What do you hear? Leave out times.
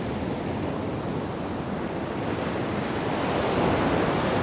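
Storm waves breaking on a pebble beach.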